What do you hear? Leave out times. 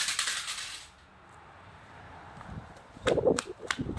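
A toy sports car smashing onto asphalt.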